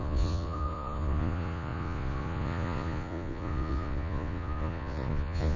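CNG-powered Heil front-loader garbage truck running, its backup alarm giving intermittent high beeps as it moves, with a short air hiss about half a second in.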